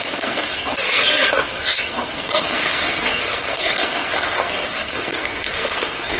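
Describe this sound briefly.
Jute leaves frying with a steady sizzle in an aluminium karahi, stirred with a metal spatula that scrapes and knocks against the pan at irregular intervals.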